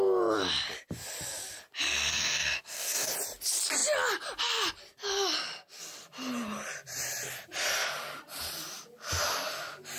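A person's voice crying out with a falling pitch, then heavy gasping breaths about once a second, some of them carrying short falling moans.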